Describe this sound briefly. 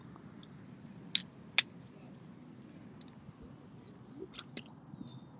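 Boiled crawfish being eaten close up: sucking at the shells, shells cracking apart and chewing, in short scattered bursts and clicks.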